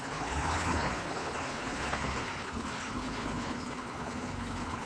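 Tata 3118C truck's diesel engine running, a continuous low rumble.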